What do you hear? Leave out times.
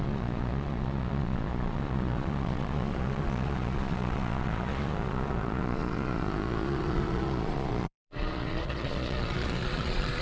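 Audi S3's turbocharged four-cylinder accelerating hard through the gears, heard from inside the cabin.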